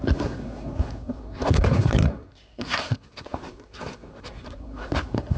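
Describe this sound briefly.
Handling noise from a phone being carried and repositioned: a scatter of clicks, knocks and rubbing.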